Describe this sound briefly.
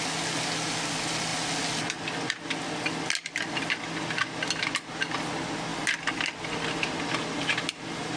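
Onions sizzling in a frying pan.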